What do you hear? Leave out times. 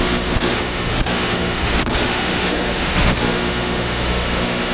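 Loud hiss and static on a small RC plane's onboard FPV recording.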